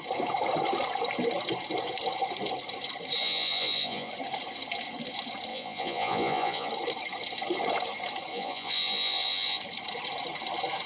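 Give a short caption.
Scuba diver breathing through a regulator underwater.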